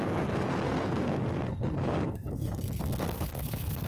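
Wind rushing over a phone microphone carried on a moving vehicle, a loud, dense rush with steady low road and engine rumble beneath. It thins briefly a little over two seconds in.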